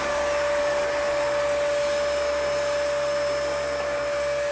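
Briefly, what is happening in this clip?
Vacuum cleaner running with a steady whine as its brush nozzle is drawn over a sanded epoxy primer coat, sucking up the sanding dust.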